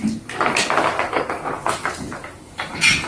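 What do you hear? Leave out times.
Kittens batting a light-up ball around a plastic circular track toy.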